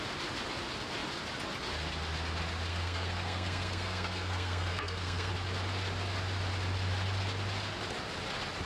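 Heavy rain falling steadily. A low steady hum joins about one and a half seconds in and stops about two-thirds of the way through.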